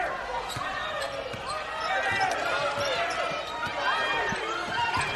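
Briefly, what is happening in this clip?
Live basketball game sound from the court: a basketball dribbling on the hardwood floor under a low murmur of many voices in the arena.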